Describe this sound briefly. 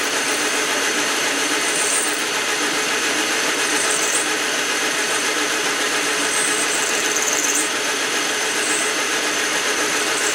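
Metal lathe running steadily while a tool turns a small brass rod, with a steady machine whine.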